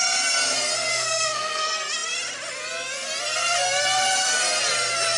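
Several 1/8-scale nitro RC racing cars' small two-stroke glow engines buzzing at high revs. The pitch of each rises and falls as the cars accelerate and lift off through the corners, several engines overlapping.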